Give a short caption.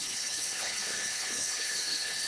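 Electric hand drill, clamped to the bench as a boring jig, running steadily with a slightly wavering whine.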